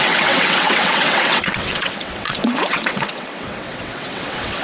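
Small waves lapping and trickling against a rocky lakeshore. Midway through there is a quick run of sharp clicks and knocks from stones shifting underfoot.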